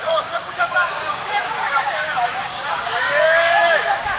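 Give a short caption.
Voices of spectators: several people talking and calling out over one another, the words unclear.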